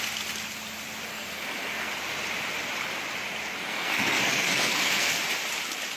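Sea surf washing onto the beach: a steady rushing of water, with one wave breaking louder a little after three and a half seconds in and fading over about a second and a half.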